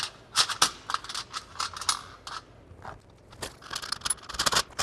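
Irregular metallic clicks and clinks from a microinverter and its trunk cable being handled and fitted into a metal solar racking rail, with a denser run of taps in the second half.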